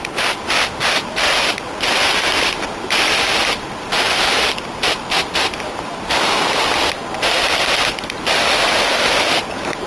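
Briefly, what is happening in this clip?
Hand sprayer misting liquid onto tomato foliage. First comes a quick run of short hissing squirts.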